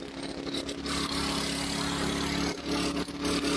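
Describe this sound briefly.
Briggs & Stratton Quantum single-cylinder four-stroke lawn mower engine running steadily at high speed with its cooling fan shroud removed, being run hot on purpose.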